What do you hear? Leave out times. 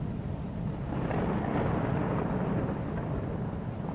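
Thunderstorm: steady rain under continuous low rumbling thunder.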